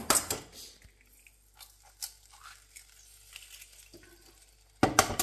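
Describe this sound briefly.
Kitchen dishes and utensils clattering and clinking at the stove.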